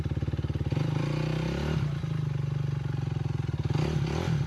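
Dirt bike engine running at low revs, revved up and back down twice, about a second in and again near the end.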